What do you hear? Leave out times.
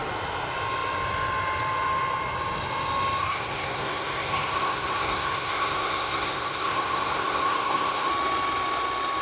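Scale radio-controlled Sikorsky S-64 Skycrane model helicopter's small gas-turbine engine and rotors running in flight.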